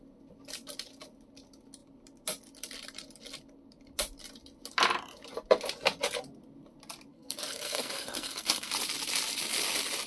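Hand-handling sounds: a string of sharp clicks and snaps as flush cutters cut a zip tie and the power supply is pulled free of its box, then plastic wrapping crinkling loudly for about three seconds as the power brick is unwrapped.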